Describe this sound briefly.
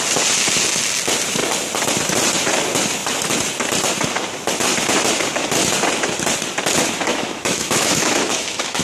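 Fireworks going off without pause: a dense run of rapid crackles and pops over the continuous hiss of ground spark fountains.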